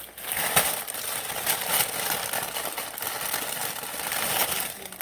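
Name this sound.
plastic bag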